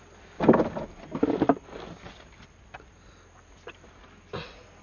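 Handling noises in a wooden boat as a netted catfish is held down: a scuff and knock about a second in, then a few lighter clicks and rustles.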